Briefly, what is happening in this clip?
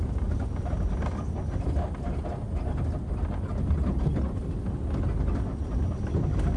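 A pickup truck driving on a rough road, heard from its open bed: a steady low rumble of engine and tyres, with irregular knocks and rattles from the bed.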